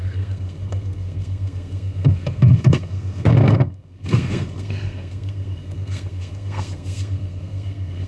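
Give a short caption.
Refrigerator running with a steady low hum while a plastic bag of food and containers are put on its shelves: rustling and light knocks.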